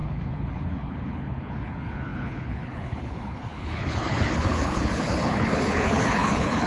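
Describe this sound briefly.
Two jet airliners pass low overhead one after the other on approach to land. Each brings a swelling jet engine roar with a sweeping whine that dips in pitch and climbs again as it goes over.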